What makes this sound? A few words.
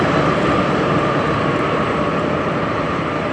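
train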